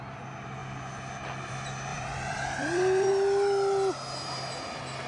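80 mm electric ducted-fan RC jet making a fast low pass, its fan whine rising in pitch as it approaches and falling as it goes by. A loud steady held tone sounds for about a second, starting about two and a half seconds in.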